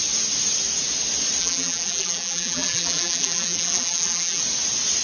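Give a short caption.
Compressed-air spray gun hissing steadily as it sprays primer onto a car door panel.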